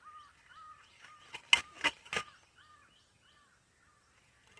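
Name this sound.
sickle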